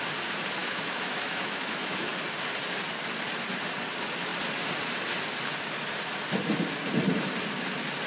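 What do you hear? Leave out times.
Thunderstorm: steady rain falling throughout.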